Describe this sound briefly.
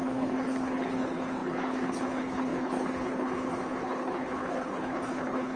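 Steady low hum in the background.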